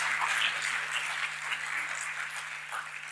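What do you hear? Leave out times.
Audience applauding, a dense patter of many hands clapping that slowly fades away.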